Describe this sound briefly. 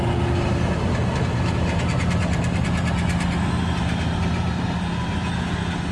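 Heavy diesel earthmoving machinery running steadily.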